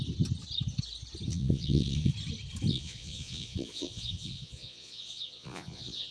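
Small birds chirping steadily in the background, with irregular low rumbling noise through the first four seconds that then dies down.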